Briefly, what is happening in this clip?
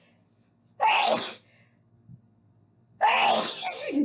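A woman sneezing repeatedly in a fit, about five loud sneezes with smaller ones between, each a short sharp burst.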